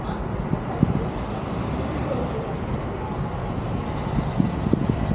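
Steady low outdoor rumble of traffic and wind noise, with a few soft handling knocks.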